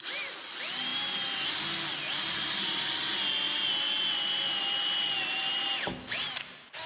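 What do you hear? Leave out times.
Cordless drill drilling into an ash benchtop.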